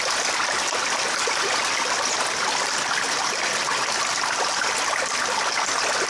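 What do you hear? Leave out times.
A small rocky stream flowing steadily, water splashing and trickling over a low cascade of stones into a pool.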